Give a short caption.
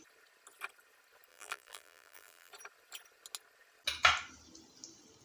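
A metal spoon scoops thick curry in an aluminium cooking pot, making a run of light clicks and scrapes against the pot.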